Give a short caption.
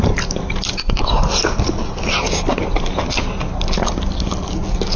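Close-miked eating: biting into and chewing baked stuffed buns, with many short wet mouth clicks and smacks throughout. A faint steady hum sits underneath.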